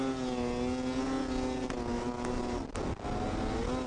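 Arctic Cat ZR 6000 snowmobile's 600 cc two-stroke twin running at steady high revs while the sled crosses open snow. The pitch climbs a little at first, holds, and dips briefly about three seconds in. A few sharp crackles come from the helmet microphone.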